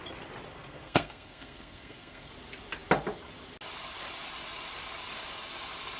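Pasta bubbling in a pan of boiling water, with two sharp knocks, then garlic, chicken and shishito peppers sizzling in oil in a frying pan: a steady hiss from about three and a half seconds in.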